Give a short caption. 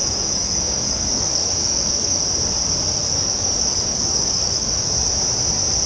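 Outdoor insect chorus: a continuous high-pitched trill that holds steady throughout, with a fainter, higher buzzing that comes and goes.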